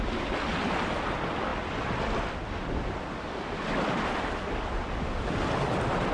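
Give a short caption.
Small sea waves washing up onto a sandy shoreline right at the water's edge.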